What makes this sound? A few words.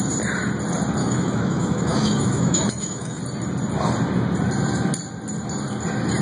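room noise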